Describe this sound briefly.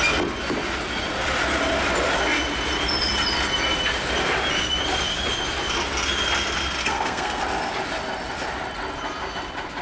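A freight train of hopper cars rolling past close by: a steady rumble of steel wheels on the rails, with many short high wheel squeals.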